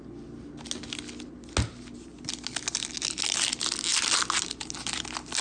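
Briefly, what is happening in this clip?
Foil wrapper of a Panini Prizm basketball card pack being torn open and crinkled by hand.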